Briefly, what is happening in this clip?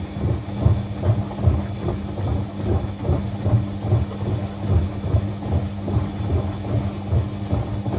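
Bosch WFCX 2460 washing machine tumbling a blanket in the wash phase.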